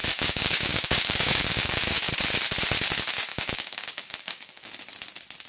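Black Cat Citrus Fountain, a ground fountain firework, spraying sparks with a loud hiss and rapid crackling. It fades over the last couple of seconds and stops near the end.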